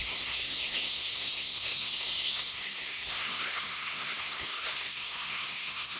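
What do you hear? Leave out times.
Marinated chicken wings sizzling loudly in hot oil in a wok.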